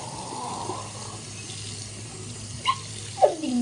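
Bathroom sink faucet running steadily, the water stream splashing over a rubber shark hand puppet held under it. Near the end two short sharp sounds, then a voice comes in.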